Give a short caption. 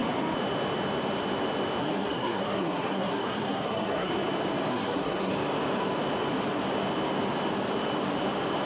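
Steady running noise of Shinkansen trains at a platform as the E6 series Komachi, just uncoupled from the E5 series, pulls away, with a thin steady high-pitched whine over it.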